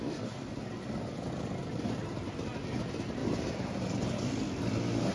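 Several motoball motorcycle engines running at once, their throttles blipped so the pitch keeps rising and falling in overlapping revs, with the loudest revving near the end.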